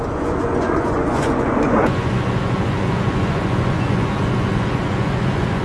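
Steady drone of flight-line ground-support machinery running near a B-1B bomber. About two seconds in it switches abruptly to a lower, steadier hum.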